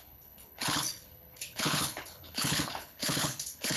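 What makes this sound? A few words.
airsoft gun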